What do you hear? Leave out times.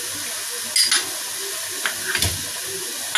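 Chicken and prawns frying in ghee in a metal pan, a faint steady sizzle under a few sharp clinks of utensils against the pan as the prawns go in.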